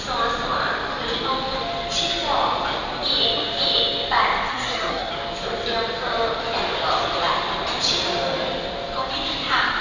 Douliu Station, Yunlin County - Walk into the station
Walk into the station, Traffic sound, In the station hall, Station Message Broadcast